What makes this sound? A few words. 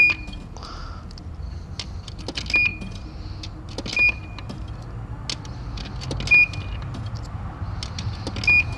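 coin box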